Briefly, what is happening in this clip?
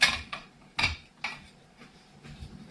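Scattered light clicks and knocks of an airsoft MG42 replica being taken apart by hand, as its receiver latch is worked and the top cover swung open.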